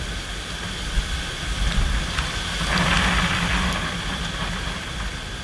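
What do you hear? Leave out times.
Gusty hurricane wind and steady rain.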